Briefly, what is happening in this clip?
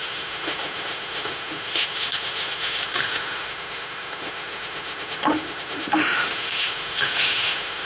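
Dried glue being picked and rubbed off a leather strap by hand: faint, uneven scratchy scraping with many small ticks and a few sharper clicks.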